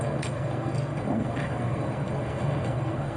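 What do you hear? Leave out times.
Hands handling metal votive candle molds and wicks: a few light clicks and taps over a steady low hum.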